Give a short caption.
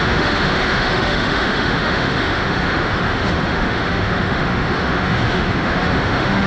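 Electric brushless outrunner motor (D2826-6, 2200 kV) spinning an 8x6 propeller on a Bixler 1.1 RC plane, heard from the onboard camera in flight with wind rushing past: a steady whine.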